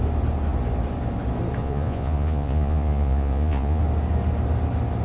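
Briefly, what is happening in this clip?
Steady low mechanical hum with a faint whine held on top, and a few light clicks.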